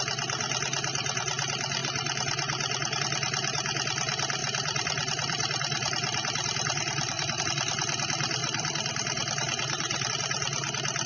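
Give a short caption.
Small model hot-air Stirling engine running steadily under the heat of a burning Esbit solid-fuel tablet.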